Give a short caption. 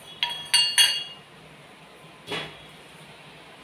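Stainless steel kitchen vessels clinking against each other.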